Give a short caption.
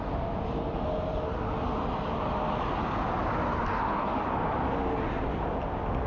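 Steady running noise of heavy vehicle engines and road traffic.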